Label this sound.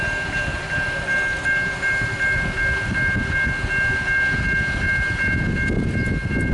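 crossing bell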